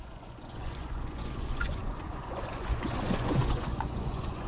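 Steady wash of sea water and wind around a boat offshore, with a few faint small clicks as a metal snap swivel is clipped onto a trolling planer's ring.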